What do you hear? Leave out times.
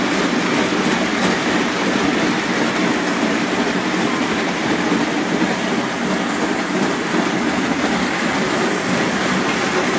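Model railway trains running on the layout's track: a steady, even rolling noise of many wagon wheels on the rails together with the electric locomotive motor.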